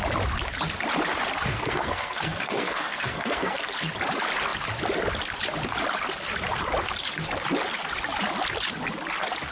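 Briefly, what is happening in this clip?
Kayak paddle strokes in calm water: blades dipping and splashing over and over.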